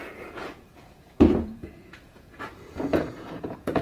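A few soft knocks and clicks of supplement bottles being handled on a counter: one duller thump, then several sharper clicks.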